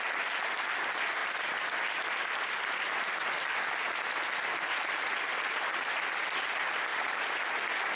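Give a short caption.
Audience applauding: a long, steady round of clapping from a large crowd that breaks out suddenly at full strength.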